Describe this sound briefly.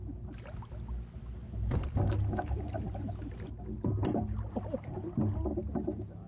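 A small boat's hull knocking and scraping against the shoreline logs and rocks, with clunks as people shift about and climb out. The knocks are irregular.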